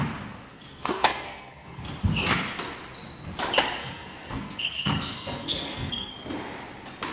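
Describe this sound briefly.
A squash rally.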